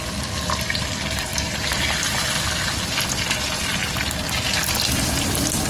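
Beaten egg mixed with chopped Chinese toon leaves sizzling in hot oil in a wok as it is poured in and spreads, a steady frying hiss with small crackles.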